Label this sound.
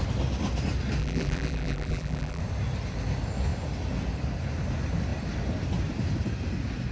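freight train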